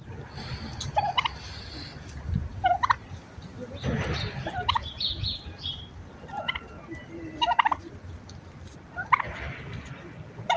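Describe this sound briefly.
Domestic turkeys calling as they feed.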